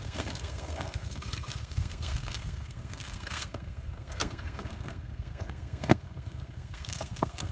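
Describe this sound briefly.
Plastic bags and a car's rear seat being handled.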